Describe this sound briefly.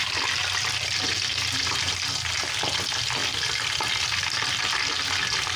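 Shrimp peyek batter deep-frying in hot oil in a wok: a steady, loud sizzle, with light taps and scrapes of a metal spatula as the pieces are turned.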